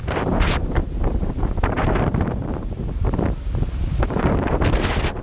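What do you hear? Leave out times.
Strong wind buffeting a handheld action camera's microphone in loud, uneven gusts.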